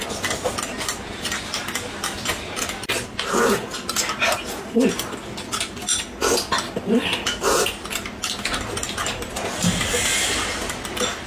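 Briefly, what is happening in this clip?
Eating sounds at a table: metal spoons clinking against glass cups and chopsticks tapping a plate in many small clicks, with several short slurps of soup and chewing.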